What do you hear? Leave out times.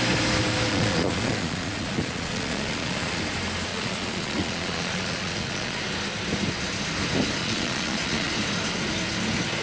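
Road vehicle's engine running while driving, heard from aboard, its pitch rising and falling as it speeds up and slows, over steady road noise. A few sharp knocks or rattles stand out.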